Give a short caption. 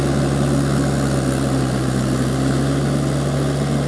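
Mahindra tractor's diesel engine running steadily while puddling a flooded paddy with cage wheels.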